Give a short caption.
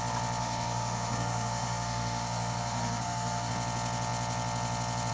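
Air compressor.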